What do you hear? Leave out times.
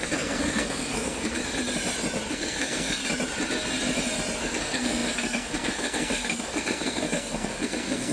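Passenger train of locomotive-hauled coaches passing close by: wheels clattering and rumbling on the rails.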